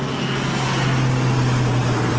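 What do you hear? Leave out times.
A passing engine, likely a vehicle or aircraft.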